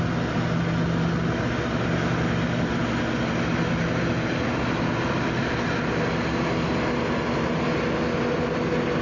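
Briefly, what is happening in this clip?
Combine harvester at work threshing grain: its engine and threshing machinery give a steady drone with a constant hum.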